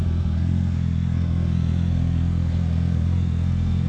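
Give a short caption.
A sport motorcycle's engine idling steadily, with a horn honking over it in three goes.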